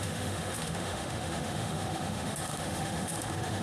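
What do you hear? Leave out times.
Cozzoli FPS2 automatic ampoule filler and flame sealer running under power: a steady motor hum with several held tones, and light mechanical clicks at irregular intervals.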